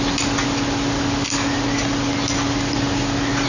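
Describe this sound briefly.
Sparse small clicks and scrapes of the brass threaded parts of a Retina-Tele-Xenar 135mm f/4 lens being handled and fitted together.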